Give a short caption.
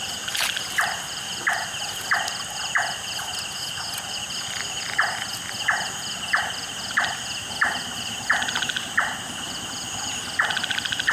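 Night outdoor sound: a steady high-pitched insect chorus.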